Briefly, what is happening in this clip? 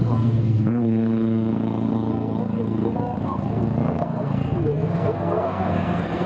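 Autocross race cars' engines running hard on a dirt track. Their pitch climbs in steps and drops several times as they rev up through the gears and back off.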